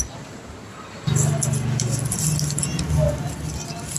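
Stiff folded paper crinkling and rustling as a cut paper snowflake is unfolded and pressed flat by hand, in scattered faint crackles. From about a second in, a low steady hum runs underneath.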